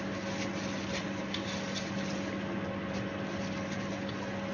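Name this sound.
stirring spoon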